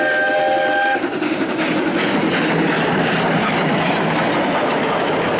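Class 19D steam locomotive sounding its whistle, a steady chord of several notes that cuts off about a second in. The engine, tender and wagons then roll close past with a rhythmic clatter of wheels on the rails.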